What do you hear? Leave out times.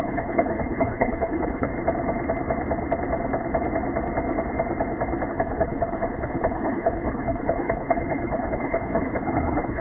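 Small twin-cylinder model Stirling engine running steadily on an alcohol burner: a continuous, even mechanical whirring of its pistons, flywheel and belt-driven little generator.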